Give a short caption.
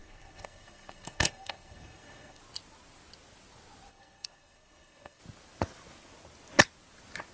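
Small wooden mold frame being handled and prised apart by hand, its pieces coming away from the set red mold.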